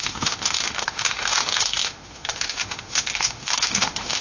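Thin clear plastic wrapper crinkling in short, irregular bursts as hands pull it open and off a small toy figurine, with a brief pause about two seconds in.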